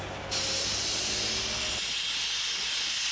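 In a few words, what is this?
steam locomotive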